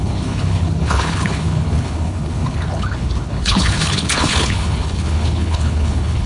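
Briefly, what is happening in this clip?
Swimming-pool water trickling and lapping around a Great Dane standing in it.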